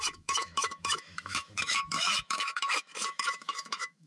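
Metal tongs clinking again and again against a metal cooking pan as cooked chicken pieces are lifted out, about three or four sharp clinks a second, each with a brief metallic ring.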